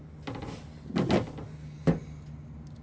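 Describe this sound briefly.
Channel-lock pliers crimping a yellow jumper connector onto the light's wires: handling rustle and several sharp clicks and snaps of tool and connector.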